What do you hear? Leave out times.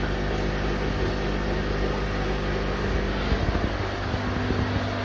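Steady electric hum of running aquarium equipment, an air pump and filter, with a low buzzing tone and its overtones.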